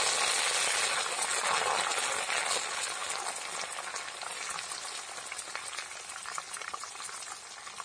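Fresh curry leaves frying in hot oil with dried red chillies in a steel kadai. A loud sizzle that fades steadily as the leaves wilt, with many small crackling pops, while a metal spatula stirs them.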